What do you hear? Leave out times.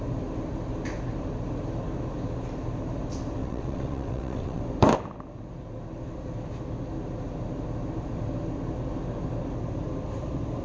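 Kitchen knife chopping tomatoes on a wooden cutting board.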